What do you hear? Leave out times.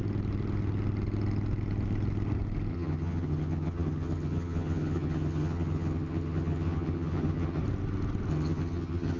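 Cruiser motorcycle's twin-cylinder engine pulling away and accelerating, its pitch rising.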